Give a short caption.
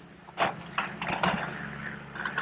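Shovels chopping and scraping into waterlogged soil: a run of irregular strokes, with men's voices at times.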